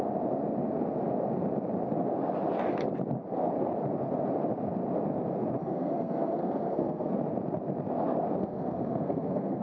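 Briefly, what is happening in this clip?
Steady rush of wind over the microphone of a motorcycle riding at speed.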